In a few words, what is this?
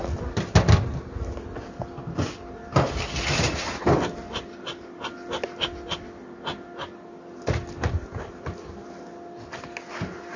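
handling noise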